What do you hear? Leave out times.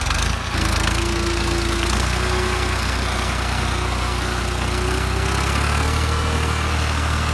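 Tractor diesel engine ticking over with a rhythmic knock.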